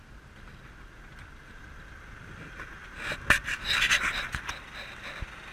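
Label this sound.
camera handling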